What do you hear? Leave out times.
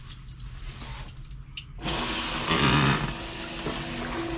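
Submersible sump pump pumping out standing flood water: knocks and splashes as it is set down in the water.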